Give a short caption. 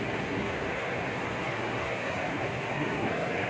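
Steady, even rush of water, with no breaks or impacts.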